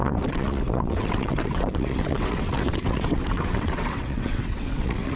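Mountain bike descending a dry dirt trail at speed: steady wind noise on the GoPro microphone over the rumble of the tyres, with frequent short knocks and rattles from the bike over the bumps.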